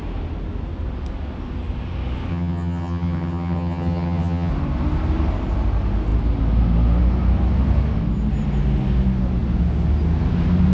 Scarborough, UK - motorcycle road racing 2012 ...
600-650cc twins qualifying ... Ian Watson Spring Cup ... Olivers Mount ... Scarborough ...
open lavalier mics either side of a furry table tennis bat used as a baffle ...grey breezy day ...
15 April 2012